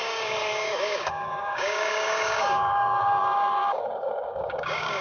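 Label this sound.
RC excavator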